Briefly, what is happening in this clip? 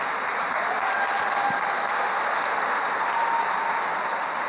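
Arena audience applauding, the clapping slowly dying away.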